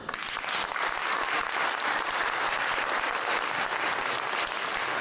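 Audience applauding: many hands clapping, breaking out just after the start and going on steadily.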